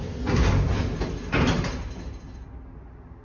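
Schindler 300A elevator's stainless steel doors sliding open, loudest about half a second in, with a sharp knock about one and a half seconds in, then settling.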